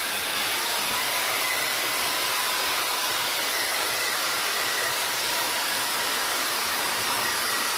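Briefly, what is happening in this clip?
Engine-generator set of a biomass gasifier power unit running steadily: a loud, even engine noise with a steady high whine over it.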